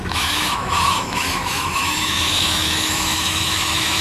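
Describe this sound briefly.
GPToys S918 Drift Shark, a 1:26-scale four-wheel-drive mini RC drift car with a 130-size brushed motor, being driven hard on a concrete floor, its motor and gears giving a high-pitched buzzing whine.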